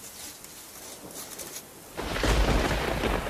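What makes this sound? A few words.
thunder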